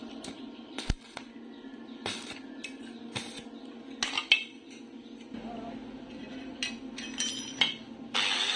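Scattered metallic clinks and knocks as steel pieces and tools are handled, over a steady low hum. About eight seconds in, an electric angle grinder fitted with a cutting disc starts and runs steadily, much louder.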